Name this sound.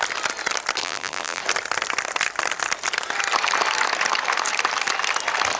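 crowd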